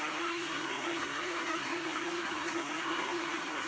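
An old dishwasher running: a steady hum with one constant tone over an even wash of noise.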